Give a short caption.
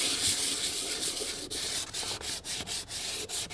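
Hand sanding of the painted steel firewall in a VW Golf Mk2 engine bay.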